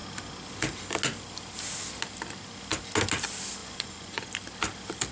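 Metal spudger prying at the seam between an HP Chromebook 14 G5's plastic keyboard assembly and its case: irregular sharp plastic clicks and ticks, with a faint scrape now and then.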